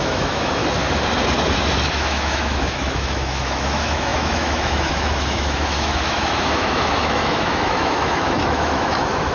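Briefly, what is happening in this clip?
Diesel engine of a Caterpillar hydraulic excavator running under load as it dumps soil into a dump truck and digs, its low rumble swelling and easing with the work, with a couple of sharp knocks.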